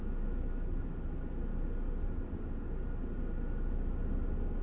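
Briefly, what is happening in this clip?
Steady low rumble of a vehicle idling, heard from inside its cab, with a faint steady whine over it.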